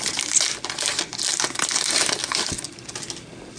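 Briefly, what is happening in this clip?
Foil wrapper of an Upper Deck hockey card pack being torn open and crinkled by hand.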